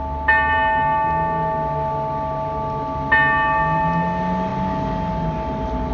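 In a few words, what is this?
clock bell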